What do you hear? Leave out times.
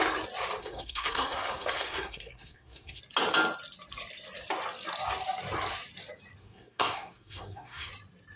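Water splashing and sloshing in irregular bursts, as in washing by hand in a vessel, with sharp clicks and knocks of kitchen utensils.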